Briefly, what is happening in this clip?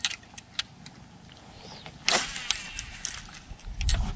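Scattered small clicks and light rattles of fishing tackle being handled aboard a bass boat.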